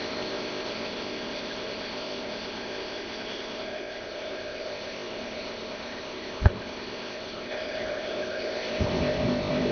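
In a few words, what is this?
electric motor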